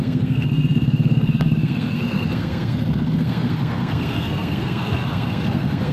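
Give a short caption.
Diesel trucks running at low speed as they creep past, with road traffic around.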